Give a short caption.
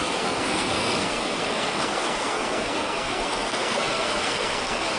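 Baltic Sea surf.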